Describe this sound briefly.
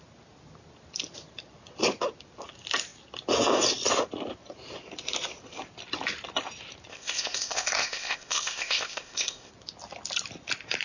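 Shells of large red shrimp cracked and peeled apart by hand close to the microphone: a run of irregular crackling snaps and crunches.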